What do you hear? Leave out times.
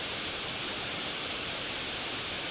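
Narrowband FM radio hiss from a weak, fading IDF low-band transmission on 34.175 MHz received by trans-equatorial propagation. A steady low hum of its 151.4 Hz CTCSS tone comes and goes, along with a faint woman's voice.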